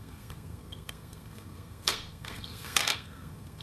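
Plastic display bezel of a ThinkPad T470 snapping loose from the LCD panel as it is pried off by hand: two sharp clicks about a second apart, the second one doubled, each with a brief crackle as the clips and adhesive let go.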